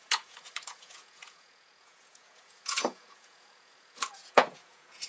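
Hands handling a small plastic oil bottle and a twist drill bit on a steel tube clamped in a vise: a handful of sharp clicks and taps, the loudest about four and a half seconds in.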